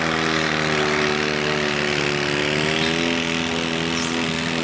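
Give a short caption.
Tractor engine running steadily, its pitch wavering slightly.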